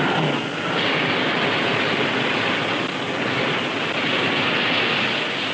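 Rocket sled running along the track through an artificial rain field: a steady rushing roar that starts abruptly and swells slightly about four and a half seconds in.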